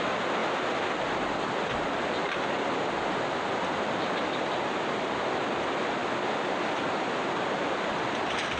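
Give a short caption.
Steady rush of river water running over rocks in rapids.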